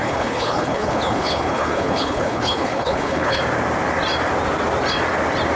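A bird calling with short, high chirps repeated about every half-second, over a faint steady low hum in the background.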